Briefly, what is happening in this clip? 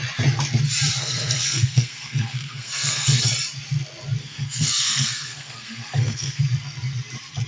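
Motorized Zoids Iron Kong toy walking: its small motor and plastic gearbox run with a steady low hum and dense clicking.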